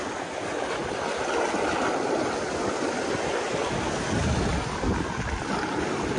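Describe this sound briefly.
Sea waves washing in, with wind buffeting the microphone.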